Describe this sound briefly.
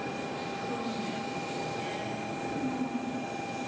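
A Shinkansen train running slowly into a station platform, with a rumbling run-in and a steady high-pitched whine.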